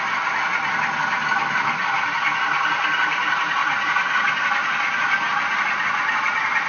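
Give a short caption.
Model trains running on a layout: a steady whirring and rattling of small electric locomotives and coaches on the track.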